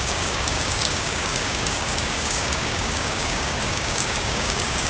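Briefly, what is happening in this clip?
Steady rain falling on water and foliage, an even hiss with scattered sharp drop ticks.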